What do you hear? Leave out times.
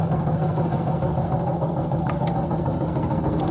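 Samsung Eco Bubble washing machine running its spin with a badly unbalanced load: a steady motor and drum hum with a light vibration, but no heavy shaking or banging.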